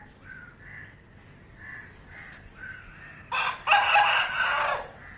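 A rooster crows once, about three seconds in: a short, harsh crow of under two seconds, by far the loudest sound. Faint short bird calls repeat in the background.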